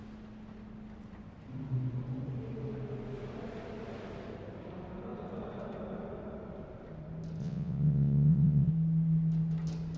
sonic sofa feedback, Muggenhof/Nürnberg
feedback sounds from the electrified sonic sofa installation
Nuremberg, Germany, 12 April, ~21:00